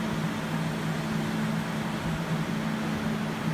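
Steady machine hum: a constant low two-note drone under an even fan-like hiss, unchanging throughout.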